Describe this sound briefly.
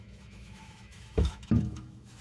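Angle grinder with a cutoff wheel cutting through a car's steel exhaust pipe.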